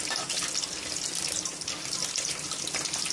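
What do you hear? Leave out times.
Cumin, mustard seeds and chana dal sizzling and crackling in hot oil in a metal kadai, the tempering (tadka) stage of the curry.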